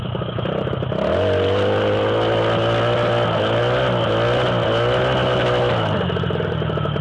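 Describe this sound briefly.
Chinese 150cc dirt bike's single-cylinder engine revving hard while its rear wheel spins in snow.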